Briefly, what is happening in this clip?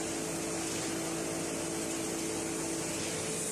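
Steady hum of running industrial machinery, made of several steady tones.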